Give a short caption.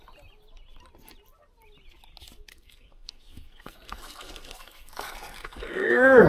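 A hooked smallmouth bass splashing at the surface beside the boat, with faint clicks from the reel and handling through the fight.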